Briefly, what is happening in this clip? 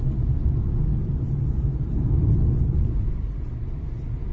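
Car driving on an open highway: a steady low rumble of engine and tyres.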